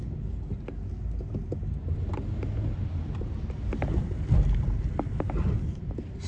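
Car rolling down a steep hill: a steady low rumble of road and wind noise, with scattered light ticks and knocks.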